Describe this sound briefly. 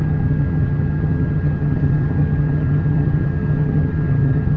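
Steady cabin noise of an Airbus A350-900 in flight, heard inside the cabin by a window: a low, even rumble of its Rolls-Royce Trent XWB engines and airflow, with a faint steady hum on top.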